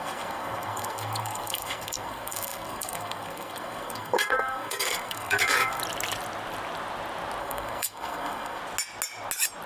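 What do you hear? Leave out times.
Kitchen utensils at work: scattered sharp clinks and knocks of metal on pots and dishes, with a few short spells of clatter, over a steady low hum.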